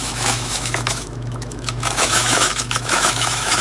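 Paper inner bag of a boxed corn muffin mix crinkling and rustling as the dry mix is poured out into a bowl, in irregular crackly strokes.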